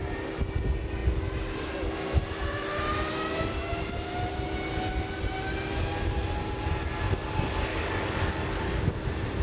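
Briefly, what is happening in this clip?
Airbus A330-941 jet engines (Rolls-Royce Trent 7000) spooling up.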